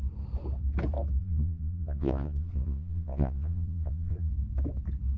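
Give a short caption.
A small sampan at sea: a steady low rumble with irregular knocks and clicks from the boat and its gear.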